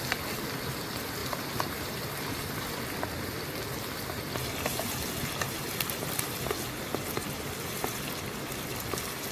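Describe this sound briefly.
Minced meat and chopped onion sizzling in oil in a metal frying pan over a wood fire, with scattered small pops and crackles.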